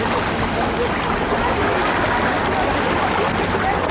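Seaside ambience: a steady wash of sea and wind noise with faint distant voices.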